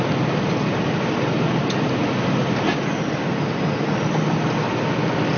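Tractor-trailer's engine and road noise heard from inside the cab while cruising at steady speed. A faint high whistle dips and climbs back about halfway through, and two light clicks fall around two and three seconds in.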